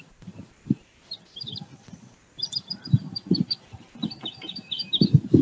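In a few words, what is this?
bird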